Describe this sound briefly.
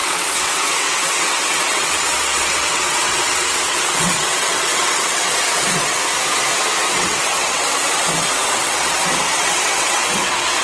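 Ex-LSWR T9 class steam locomotive pulling away with its train: a loud, steady hiss of steam, with low thuds coming quicker as it gathers speed.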